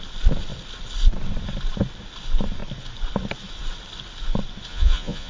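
Irregular thumps, knocks and splashes of footsteps wading through shallow water over river cobbles, about one or two a second.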